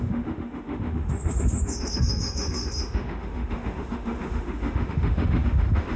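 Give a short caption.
LMS Black 5 steam locomotive No. 44871 approaching under power.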